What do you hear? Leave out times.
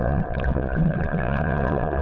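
Muffled underwater noise picked up by a submerged camera: water gurgling and rushing over the microphone with a low rumble.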